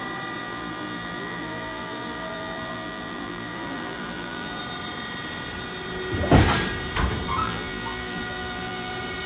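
Steady hum of a JR Shikoku 8000 series electric train standing in a station, with several fixed tones from its onboard equipment. About six and a half seconds in there is a loud thump, followed by a smaller one about half a second later.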